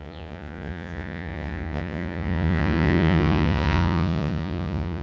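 A road vehicle passing by on the street, its engine and road noise swelling to a peak about two and a half to three and a half seconds in and then fading.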